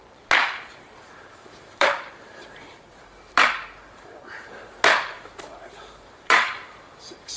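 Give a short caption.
SCA-style practice swords clacking in a dual-sword block-and-strike drill.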